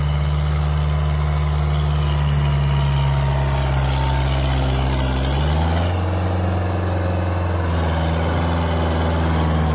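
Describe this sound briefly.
Kubota MU4501 tractor's four-cylinder diesel engine running steadily and loud under heavy load, dragging a rotavator through tilled soil hard enough to lift the tractor's front end.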